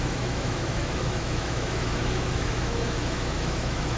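Steady, even hiss with a faint low hum underneath: background noise of the recording in a pause between sentences, with no distinct event.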